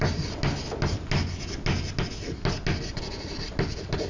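Chalk writing on a blackboard: a quick, uneven series of short taps and scratches, about two or three strokes a second, as letters are written.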